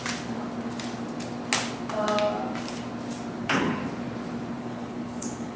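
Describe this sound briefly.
Room tone with a steady low hum, broken by a few sharp knocks.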